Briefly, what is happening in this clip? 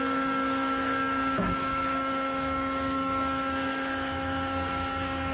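Hydraulic power unit of a 250-ton scrap metal baler running with a steady whine, its electric motor driving the hydraulic pump.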